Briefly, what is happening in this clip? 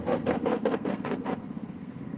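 Ka-52 attack helicopter's coaxial rotors giving a fast, steady throb.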